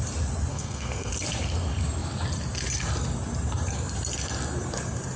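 Keys jingling faintly as the person carrying them walks: a handful of light, irregular clinks over a quiet background.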